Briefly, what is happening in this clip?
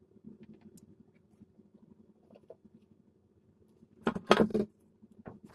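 Plastic control knobs being pushed onto an amplifier's potentiometer shafts.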